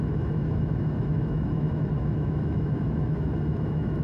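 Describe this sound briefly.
Steady cabin noise of an Airbus A220-100 climbing after takeoff, heard from a window seat: its Pratt & Whitney PW1500G geared turbofans and the airflow make a deep, even rumble, with a few faint steady whining tones above it.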